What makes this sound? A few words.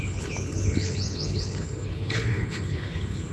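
bird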